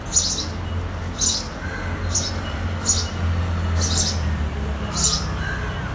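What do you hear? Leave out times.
Male house sparrow chirping.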